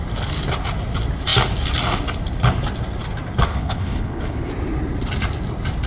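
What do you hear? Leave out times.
Trials bike hopping on stone blocks: irregular knocks and clicks of the tyres and bike landing on rock.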